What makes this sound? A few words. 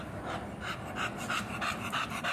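dog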